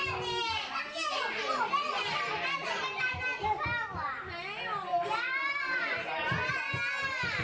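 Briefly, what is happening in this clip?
Several young children shouting and squealing excitedly at play, their high voices rising and falling without a break.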